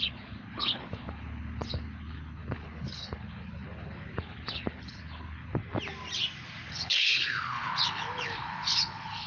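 Small birds chirping: short high chirps repeating about every half second, busier and louder in the second half, with one louder burst about seven seconds in.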